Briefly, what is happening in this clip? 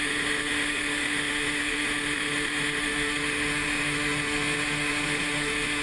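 Paramotor engine and propeller running at a steady throttle, a constant drone that holds the same pitch and level throughout.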